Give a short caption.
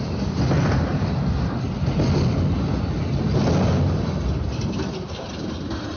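Double-stack intermodal well cars of a freight train rolling past.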